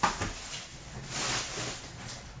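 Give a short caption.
Cardboard hockey card box (SP Authentic) being handled and opened by hand: a series of short rustles and scrapes of paperboard as the box is slid, its lid opened and the contents lifted out.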